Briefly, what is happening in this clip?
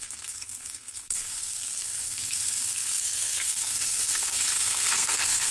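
Marinated, flour-dusted chicken pieces deep-frying in hot oil in an iron kadai, a steady crackling sizzle.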